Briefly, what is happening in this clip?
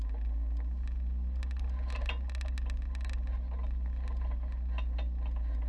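Off-road vehicle crawling down a rocky dirt trail, heard from a camera mounted on it.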